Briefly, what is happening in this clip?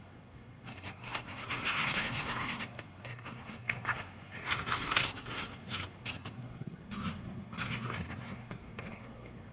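Paper cupcake liners rustling and crinkling in short, irregular bursts as they are peeled apart from a stack and set into the wells of a cupcake tray.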